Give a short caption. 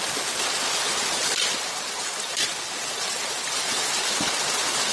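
Firewood rounds being split with an axe.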